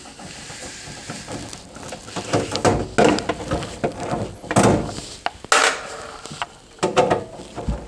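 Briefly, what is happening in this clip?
Nut driver removing the 1/4-inch nuts at the top of a refrigerator freezer's evaporator cover panel: scattered clicks, scrapes and knocks of the tool and hand against the panel, with several sharper clicks.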